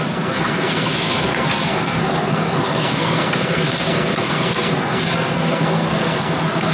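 Rice noodles sizzling on a flat iron griddle while metal spatulas scrape and toss them, over a constant low hum.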